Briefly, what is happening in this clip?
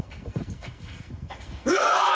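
Irregular thumps and rustling.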